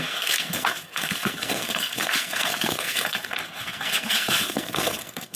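Bare feet treading and stamping in wet clay-and-sand cob mix on a canvas tarp: mixing cob by foot, with irregular wet slaps and the tarp crinkling underfoot. About three and a half seconds in, a bucket of dry material is tipped onto the mix.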